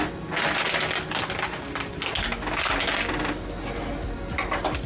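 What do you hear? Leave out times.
Frozen smoothie pieces clattering into a plastic blender cup: a quick run of light rattles and clicks that comes and goes.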